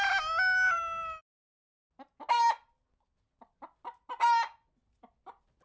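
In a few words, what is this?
chicken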